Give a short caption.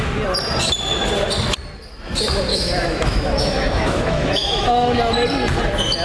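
Basketball game in an echoing gym: a ball bouncing on the hardwood court, with indistinct voices of players and spectators throughout.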